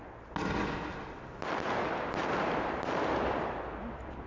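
Pyroland Hyper Maze compound firework cake with double crossette effects firing: five sharp bangs of bursting shots, half a second to a second apart, with a dense crackling wash between them from the splitting stars. The sound fades out near the end.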